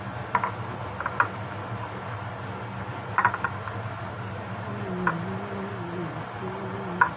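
Light, irregular clicks and taps of fingers and nails against a metal madeleine pan as butter is spread into the shell moulds by hand, about eight in all, some in quick pairs.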